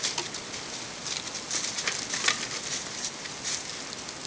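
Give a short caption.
Dry fallen leaves rustling and crackling in irregular short bursts as Greater Swiss Mountain Dog puppies root and step about in them.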